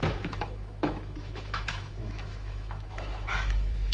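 Scattered clicks and knocks of a serving tray and dishes being set down and handled on a counter, over a steady low hum. The hum grows louder near the end, where a sharp knock stands out.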